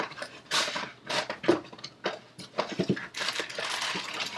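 Cardboard box and wrapped trading-card packs being handled and pulled out: a string of crinkles, rustles and small knocks, with a denser stretch of rustling about three and a half seconds in.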